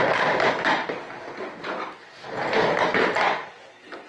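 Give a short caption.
Composite wing skin being pried and flexed free of its mold, giving three loud bursts of rasping, cracking noise.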